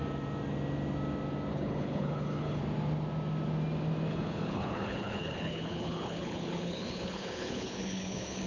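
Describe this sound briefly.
Hot rod semi truck's turbocharged diesel engine running hard.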